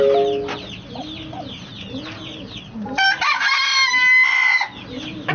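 Chickens clucking in low, repeated notes, with a rooster crowing about three seconds in.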